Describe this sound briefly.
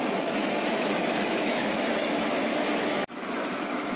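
Steady outdoor crowd noise: many people walking on railway ballast.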